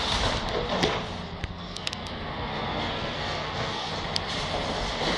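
Steady low rumble of road traffic going by, with some wind on the microphone and a few faint clicks.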